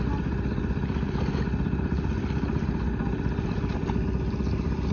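A small engine running steadily with a fast, even low throb.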